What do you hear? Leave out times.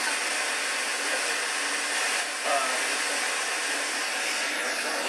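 Sanyo dual-cassette boombox's FM radio putting out a steady hiss of static through its small speakers, with a station's voice faintly breaking through now and then: weak FM reception.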